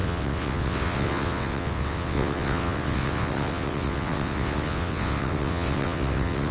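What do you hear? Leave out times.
Steady rushing of water in a spa pool, with a low rumble underneath.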